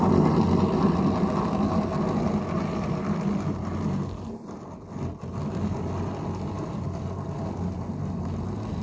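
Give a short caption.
009 model train, a Bagnall Meyer locomotive hauling 30 four-wheel wagons round a tight 12-inch-radius curve: a steady rumble of small wagon wheels on the track with the hum of the locomotive's small electric motor under heavy load.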